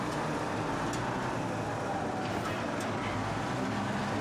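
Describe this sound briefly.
Volvo L150H wheel loader's diesel engine running, its pitch drifting up and down as the machine drives and works.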